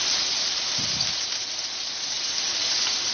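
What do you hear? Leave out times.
Marinated paneer cubes shallow-frying in hot oil in a nonstick pan: a steady sizzle.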